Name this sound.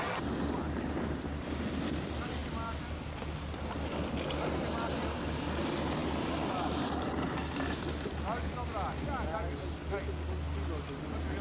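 wind noise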